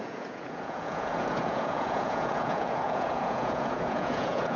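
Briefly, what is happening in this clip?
Ridable miniature live-steam train rolling past, its loaded passenger cars' small steel wheels clattering over the rail joints in quick clicks.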